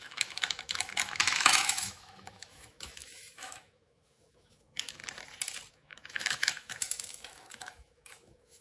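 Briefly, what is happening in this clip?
A crinkly plastic LEGO minifigure blind bag is rustled and torn open, and the small hard plastic parts rattle and click against each other and the table. The sound comes in irregular bursts separated by short pauses.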